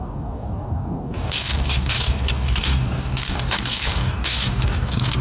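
Footsteps crunching on dry ground outdoors, an irregular run of crackly steps starting about a second in, over a low rumble.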